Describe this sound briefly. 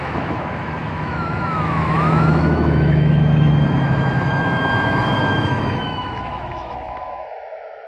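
Wailing, siren-like tones gliding up and down over a broad rumble.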